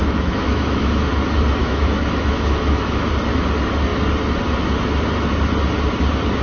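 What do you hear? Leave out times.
A steady low mechanical hum, with a few faint clicks here and there.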